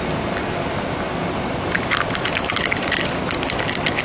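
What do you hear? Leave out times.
Ragdoll cat eating from a stainless steel bowl: irregular runs of crunching and chewing, with a few short pauses.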